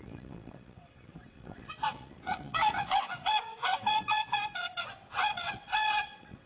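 Whooper swan giving a rapid series of about a dozen loud, short calls, two to three a second, starting about two seconds in.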